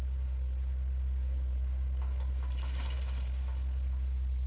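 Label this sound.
garbage truck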